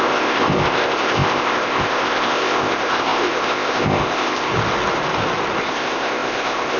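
Heavy rain falling on a parked truck, heard from inside the cab: a steady hiss of rain on the roof and windshield, with a few scattered soft thuds.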